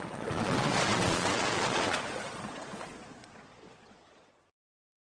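Ocean surf: one wave swelling up to a peak and washing away, fading out over a few seconds.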